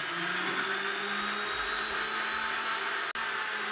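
Electric countertop blender motor running steadily at full speed, grinding a wet tamarind and jaggery chutney in its jar, with a momentary break a little over three seconds in.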